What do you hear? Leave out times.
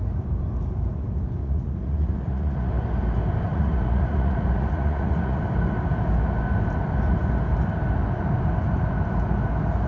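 Cabin noise of a Hokkaido Shinkansen train running at speed.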